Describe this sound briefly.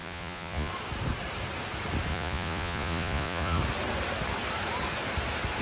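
Floodwater rushing in a fast torrent down a street, a dense steady noise of moving water that grows louder.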